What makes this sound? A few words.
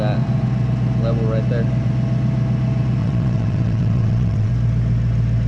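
car engine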